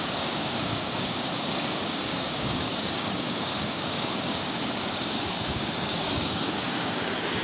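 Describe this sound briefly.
Muddy floodwater rushing in a rain-swollen stream, a steady roar of churning water, with wind buffeting the microphone now and then.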